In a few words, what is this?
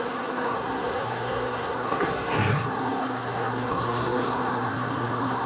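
hydraulic pump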